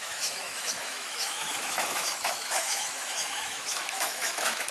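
RC short course trucks racing on a dirt track: short high-pitched motor whines and squeaks over a steady hiss, with a few sharp knocks about two seconds in.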